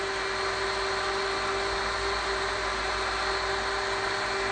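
UAVP quadcopter's motors spinning steadily at low throttle: an even hum with one steady whine tone that neither rises nor falls.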